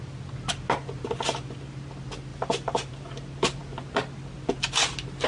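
A dozen or so light, irregular clicks and taps from handling a clear plastic bead storage box and a bundle of metal head pins being laid on a bead mat, over a faint steady low hum.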